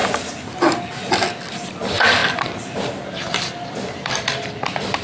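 Plastic scraper pressing and working soft dough on a plastic cutting board: a scatter of soft squishes and light knocks and taps, the loudest about two seconds in.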